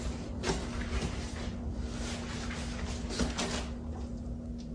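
A few soft footsteps in a small hallway, over a faint steady hum.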